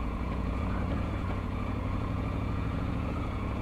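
Triumph Tiger 900's three-cylinder engine running steadily under the ride, with no change in revs.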